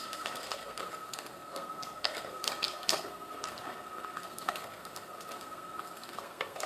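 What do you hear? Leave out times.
Hands handling a black-taped cardboard shoe box.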